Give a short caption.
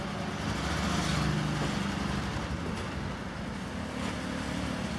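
Honda CB500X's parallel-twin engine running as the motorcycle pulls away for a test ride.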